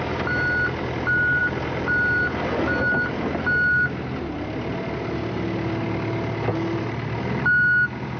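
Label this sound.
backup alarm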